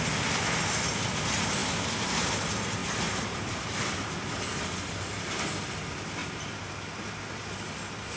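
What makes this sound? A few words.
freight train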